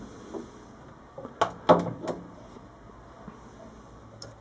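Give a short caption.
A few sharp knocks and clicks over quiet room tone.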